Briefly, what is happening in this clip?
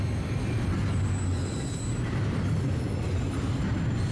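Union Pacific double-stack intermodal train rolling past steadily: a continuous rumble of the container cars with frequent clicks of the wheels over rail joints.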